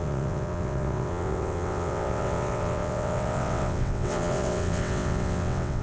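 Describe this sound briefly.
Onboard sound of a Dallara Formula 3 car's Alfa Romeo four-cylinder racing engine under load, the note climbing steadily as the car accelerates.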